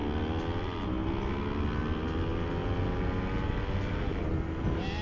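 Sport motorcycle engine revving hard under acceleration, its pitch climbing steadily, dropping for an upshift about a second in, climbing again, and dropping for another shift near the end.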